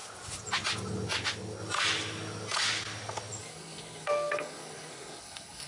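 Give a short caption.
A hammer striking a wooden block set on top of a wooden fence post: about a dozen irregular blows.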